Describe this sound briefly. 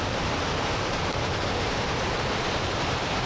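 Steady rushing of a forest stream, with a few faint ticks now and then.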